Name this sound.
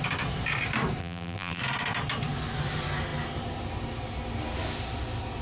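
train toilet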